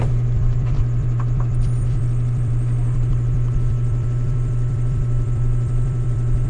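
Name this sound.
mains hum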